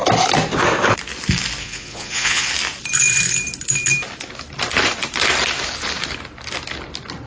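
Repotting handling sounds: plastic plant pots clattering and rustling under the hands, then potting mix scraped into a small ceramic pot, with a few light ringing clinks about three seconds in.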